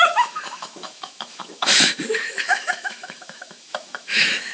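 Laughter and giggling, broken by a couple of short, breathy puffs of air.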